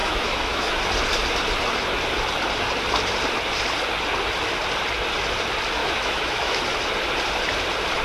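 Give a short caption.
Small river running fast over shallows, a steady rush of water.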